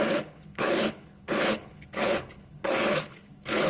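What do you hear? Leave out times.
Thick freezer frost being scraped off the freezer wall with a small hand tool.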